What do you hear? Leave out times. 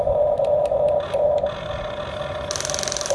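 Small electric gear motors of a Huina radio-controlled excavator whining in short stop-start bursts as the boom and bucket move.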